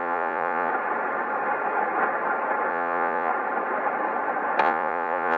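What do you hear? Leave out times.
A weak AM shortwave broadcast on the 90-metre tropical band, heard through a Sony ICF-2001D receiver's speaker: the signal is mostly buried in steady hiss and atmospheric noise. Sharp crackles of static break in at intervals.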